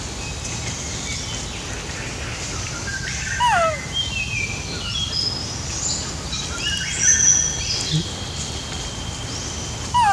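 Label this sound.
monkey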